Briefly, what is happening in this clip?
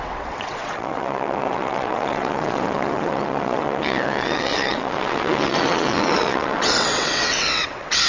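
Steady wind and water noise on the shore.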